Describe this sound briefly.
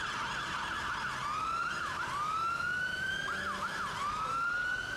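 London Fire Brigade fire engine sirens responding.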